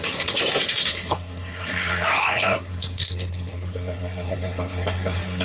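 A chicken calling once, about a second long, a little past one and a half seconds in, over a steady low hum and a few scattered clicks.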